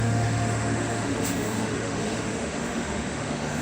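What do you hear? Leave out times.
Steady low machine hum over an even hiss.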